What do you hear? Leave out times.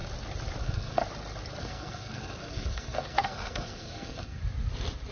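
Water pouring steadily from a bamboo pipe into a plastic bucket.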